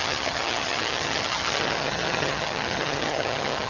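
Small lake waves washing against granite shore rocks, a steady wash of water with some wind on the microphone.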